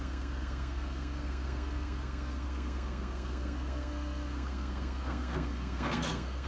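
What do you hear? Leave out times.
Case tracked excavator's diesel engine running steadily, with occasional sharp knocks and scrapes as the bucket works among the creek-bed stones.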